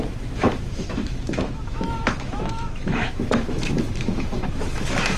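A child's laboured breathing with two brief high whimpers about one and a half and two and a half seconds in, over rustling and scattered clicks of movement.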